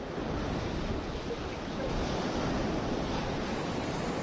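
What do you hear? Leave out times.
Sea waves breaking on the beach mixed with wind buffeting the microphone: a steady, loud rush of noise.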